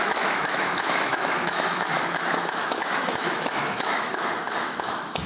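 A small crowd of spectators clapping after a point is won, the claps dense and quick, dying away about five seconds in.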